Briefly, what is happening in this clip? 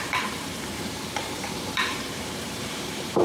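Diced carrots sizzling in beef fat in a cast iron skillet, stirred with a wooden spatula that scrapes and knocks against the pan. The sizzle is faint and steady.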